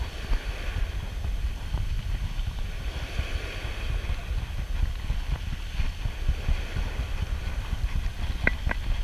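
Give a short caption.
Wind buffeting the microphone as a low, uneven rumble over the faint wash of small waves.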